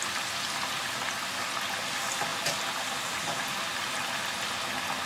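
Sliced potatoes deep-frying in a large pan of hot oil: a steady bubbling sizzle with a few small crackles.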